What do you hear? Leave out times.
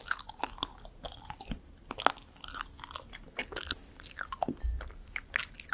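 Close-miked chewing of soft rice cake: many small, irregular wet mouth clicks and smacks.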